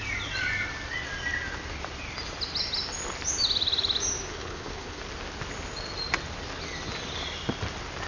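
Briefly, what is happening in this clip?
Light rain falling on woodland foliage, a steady patter, with small birds chirping now and then.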